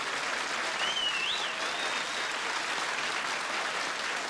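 Studio audience applauding steadily, with a high whistle rising and falling above the clapping about a second in.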